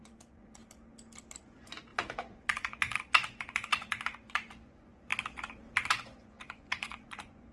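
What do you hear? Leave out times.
Typing on a custom-built KBD75 V3.1 75% mechanical keyboard.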